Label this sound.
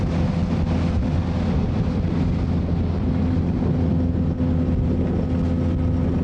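outboard motor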